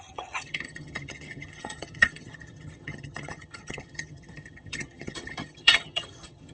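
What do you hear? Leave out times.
Kitchenware clinks and knocks as a metal baking pan is handled and set down, with many light clicks and a few sharper knocks.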